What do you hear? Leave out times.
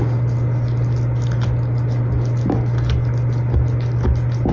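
German shorthaired pointer gnawing a beef soup bone, with irregular sharp crunches and cracks of teeth on bone and wet chewing between them.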